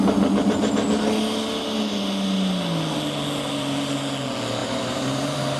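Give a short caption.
The 466-cubic-inch diesel engine of the Oliver 2150 hot farm pulling tractor runs flat out under the load of the sled. Its pitch sags and recovers.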